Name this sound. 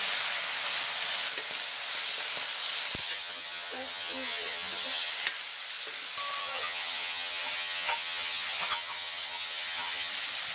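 frying meat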